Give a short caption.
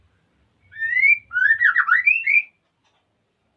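Male white-rumped shama singing in breeding condition: short clear whistled phrases, mostly rising slurs, separated by pauses.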